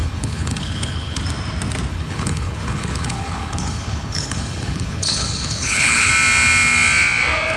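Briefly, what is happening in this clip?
Basketballs bouncing repeatedly on a hardwood gym floor during dribbling and passing drills, with short high sneaker squeaks and voices echoing in the gym.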